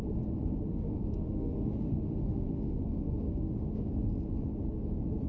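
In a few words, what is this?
jet engine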